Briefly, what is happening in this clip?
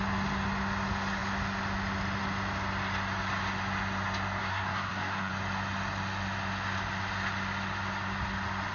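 Broussard 223 double-row wholestalk sugarcane harvester running steadily as it cuts cane.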